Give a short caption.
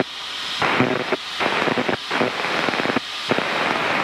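Steady hiss of static from the aircraft radio in a Cessna 152, the kind of radio interference that goes with a hot, humid afternoon.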